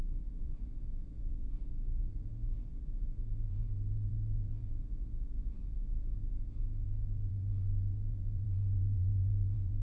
Buckley Building, Headington Rd, Oxford, UK - Wellbeing Centre Meditation
A 20 minute meditation in the quiet/prayer room of the Wellbeing Centre at Oxford Brookes University (Pair of Sennheiser 8020s either side of a Jecklin Disk recorded on a SD MixPre6).
14 September 2017, 12:15